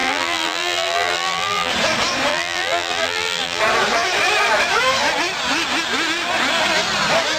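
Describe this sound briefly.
Several radio-controlled off-road racing buggies running together, their motors repeatedly rising and falling in pitch as they accelerate and slow through the corners, with people talking in the background.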